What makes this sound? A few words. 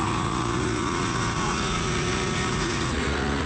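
motor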